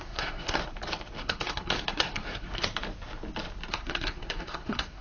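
Rapid, irregular light clicks and taps from hands and a tool working on a lawnmower's plastic engine cover.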